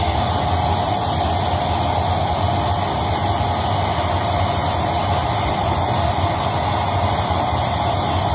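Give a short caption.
Electric balloon pump running loud and steady, blowing air through its nozzle into the valve of an inflatable ball pit's ring.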